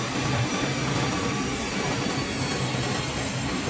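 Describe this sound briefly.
Horizontal band sawmill running steadily with a low motor hum, its log carriage travelling along its track as the blade saws a pine log.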